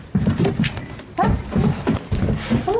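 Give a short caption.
Footsteps and paw steps knocking on wooden porch boards, with two short whines from a dog.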